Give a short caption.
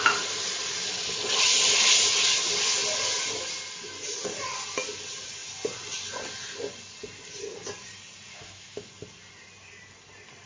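Water poured into a pot of hot fried onion and spice masala, sizzling loudly as it hits the oil.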